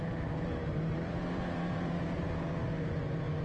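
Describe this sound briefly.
Mountain snowmobile engine running steadily under throttle, heard close from the rider's seat.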